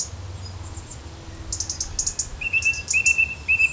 Hambledon Hill View Campsite, Hammoon, Sturminster Newton, UK - Early morning in the field
Faint sound of cars somewhere, plenty of birds, cock crowing and not much else.
22 July 2017